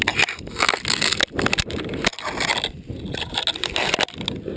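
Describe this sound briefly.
Dense scraping, crackling and crunching right against a small camera's microphone as lions feeding on an antelope carcass beside it nose and rub against the camera.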